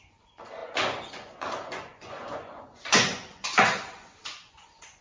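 A run of short scraping and knocking noises, the loudest two about three seconds in.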